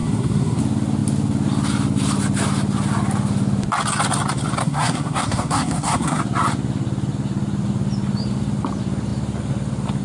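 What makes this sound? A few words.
engine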